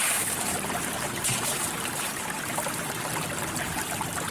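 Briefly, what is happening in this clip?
Shallow water trickling steadily out of a concrete culvert over beach pebbles, with a few brief louder noises as a dog noses and paws among the wet stones.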